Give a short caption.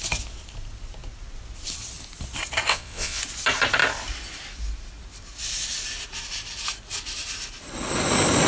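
Small brass toy steam-engine boiler and its fittings handled in gloved hands: scattered light metallic clicks, taps and rubbing.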